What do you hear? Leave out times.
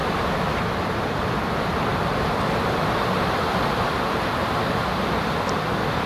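Steady rushing background noise with a low rumble, unchanging throughout, like street traffic or wind on the microphone.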